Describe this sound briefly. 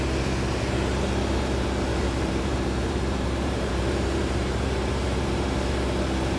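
Robin DR400 light aircraft's piston engine and propeller droning steadily in cruise, heard inside the cabin.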